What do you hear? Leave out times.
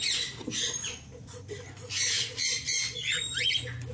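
Cockatiels calling: clusters of shrill chirps and squawks that sweep up and down in pitch, repeated several times.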